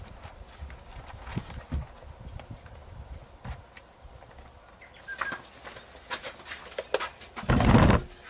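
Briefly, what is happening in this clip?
Intermittent knocks, clatters and rustles from handling a foam radio-control model airplane and a radio transmitter on a wooden table.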